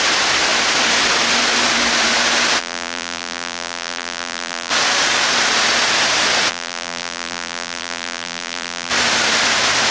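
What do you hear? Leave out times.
Milking-machine vacuum system running: a loud, steady hiss of rushing air, with a faint hum that comes and goes.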